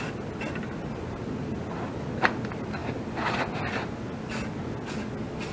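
Aerosol spray-paint can giving short hisses of spray, with one sharp click about two and a half seconds in.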